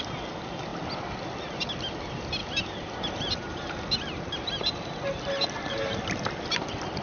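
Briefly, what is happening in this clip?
Waterbirds calling: many short, high calls scattered throughout, over a steady low rush of water and wind at the shore.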